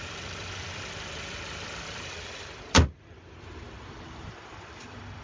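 The 2016 Audi TT's 2.0-litre turbocharged four-cylinder engine idling with the hood open, then the hood slammed shut with one loud bang about two and a half seconds in. After the bang the engine sound is duller.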